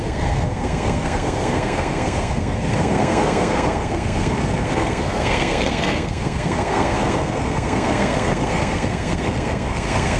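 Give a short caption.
AS350 helicopter's turbine and rotor running steadily, mixed with heavy wind rushing past the open door.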